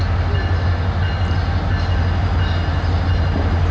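Diesel freight locomotive rolling slowly along street track, its engine giving a steady low drone.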